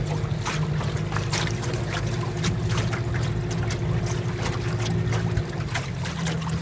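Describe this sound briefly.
Boat motor running steadily at low speed, a continuous hum with water splashing and lapping at the hull.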